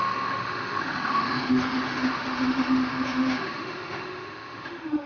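A small electric motor whirring at a steady pitch, growing fainter and then winding down with a falling pitch near the end, with a few light clicks.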